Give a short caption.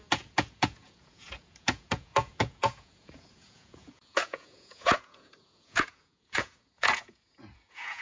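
Machete chopping into a green bamboo pole.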